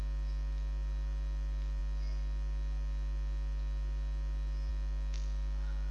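Steady electrical mains hum at about 50 Hz with a ladder of overtones, picked up in the recording chain, with one faint click about five seconds in.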